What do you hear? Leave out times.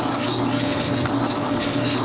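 Benchtop drill press motor running with a steady hum while a bit bores 5/8-inch holes into plywood.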